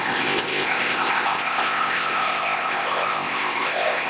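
Audience applauding steadily in a hall, with one long held cheer through the middle.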